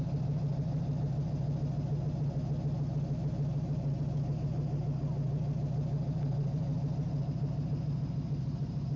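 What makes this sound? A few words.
truck engine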